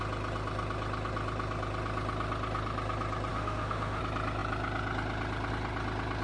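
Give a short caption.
Old Ford farm tractor's engine idling steadily soon after a cold start helped by starting fluid.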